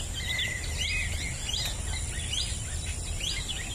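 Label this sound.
birds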